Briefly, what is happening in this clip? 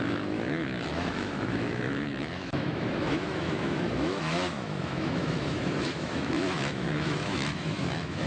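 Dirt bike engines revving on a supercross track.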